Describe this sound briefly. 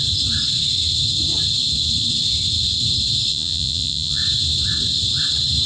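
Steady, high-pitched chorus of crickets and cicadas.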